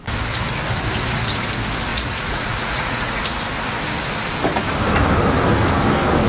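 Steady rain hiss with scattered drop ticks, starting suddenly just after the beginning and growing a little heavier near the end.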